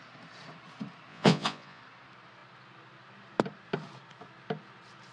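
Sharp knocks and thumps of something being handled: a loud double thump about a second in, then three lighter knocks over the next few seconds.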